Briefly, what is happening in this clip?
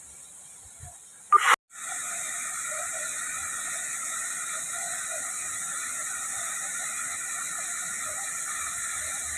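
Steady rushing splash of a tall jet fountain's water falling back into its basin.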